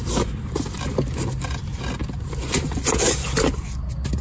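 Packaging being handled: a few short scrapes and taps as the foam cover is lifted off a boxed mirror dash cam, over a steady low rumble.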